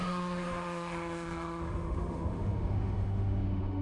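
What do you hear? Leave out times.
Racing car engines at speed: one holds a steady note while another passes.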